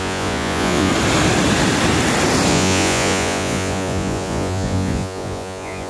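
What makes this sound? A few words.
ocean surf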